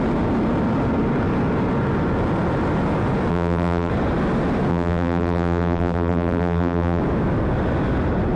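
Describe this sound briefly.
Honda CBR600RR's inline-four engine pulling hard in a high gear under heavy wind rush.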